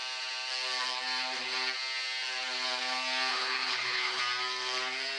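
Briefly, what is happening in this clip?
Handheld rotary tool running steadily at high speed, cutting a slot into a model jet's wing; its whine dips in pitch a little now and then as the bit bites.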